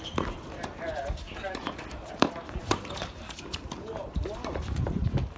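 Tennis rally on an outdoor hard court: sharp racket-on-ball strikes and ball bounces, the loudest crack about two seconds in, among players' running footsteps.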